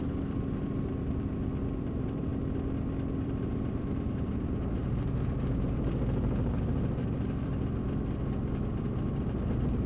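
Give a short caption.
Cabin noise of a Robinson R44 helicopter in flight: its six-cylinder Lycoming piston engine and rotors make a steady, loud drone with a held hum.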